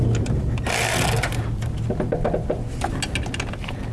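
Hand ratchet clicking faintly in short, irregular runs as a 13 mm alternator mounting bolt is snugged down, after a brief scuff about a second in.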